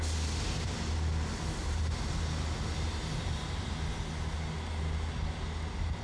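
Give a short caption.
Two coupled Class 159 diesel multiple units pulling away, their underfloor Cummins diesel engines running with a steady low drone.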